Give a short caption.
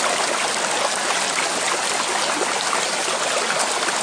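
Steady noise of running water, like a stream, unchanging throughout.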